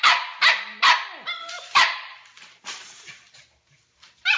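Seven-week-old Bernedoodle puppy barking in a quick run of about six high, sharp yaps, then a pause and two more near the end: a puppy barking up for attention, wanting to be petted.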